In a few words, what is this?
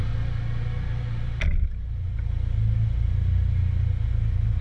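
car engine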